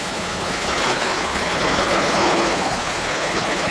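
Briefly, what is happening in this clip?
Engine idling steadily: an even low hum.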